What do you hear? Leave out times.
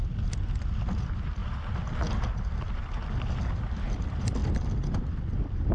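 Wind rumbling steadily on a GoPro's microphone while cycling. Scattered knocks and rattles come from the bicycle rolling over a sandy dirt road.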